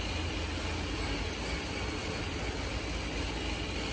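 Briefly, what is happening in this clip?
Supercharged 427-cubic-inch LS V8 (Dart LS Next block, ProCharger F1X centrifugal supercharger) idling steadily. It has a deep, even low end and a high whine over it that swells and fades.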